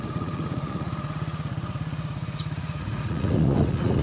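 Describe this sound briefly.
Motorbike engine running steadily while riding, a low steady hum with a faint higher whine.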